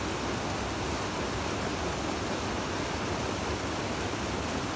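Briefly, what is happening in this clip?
Steady rush of churning, foaming white water.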